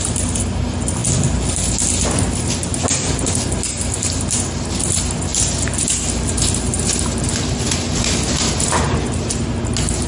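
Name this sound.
clicks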